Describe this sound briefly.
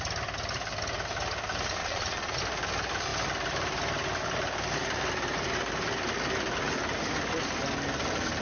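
Tractor diesel engine running steadily under a light load while pulling a 20-disc harrow through the soil, with a continuous low rumble under a broad hiss.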